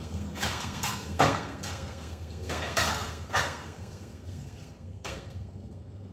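Dishes and kitchenware clattering at a sink as they are washed and handled: a run of irregular knocks and clinks, the loudest near the middle, then a last one about five seconds in.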